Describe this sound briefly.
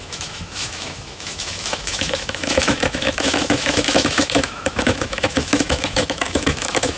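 A cat clawing a corrugated-cardboard scratcher.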